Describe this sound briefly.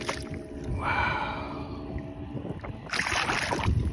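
Water splashing and sloshing as a bass is held by the lip at the surface and released, in a few short splashes.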